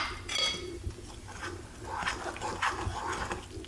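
A metal spoon stirring flour and water into a batter in a bowl, scraping and tapping against the bowl's sides. Two sharp ringing clinks come at the start, about half a second apart.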